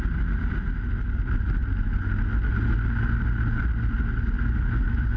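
Snowmobile running along a groomed trail at steady speed: a constant high whine over a low rumble, with wind on the microphone.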